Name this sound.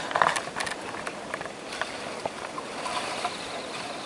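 footsteps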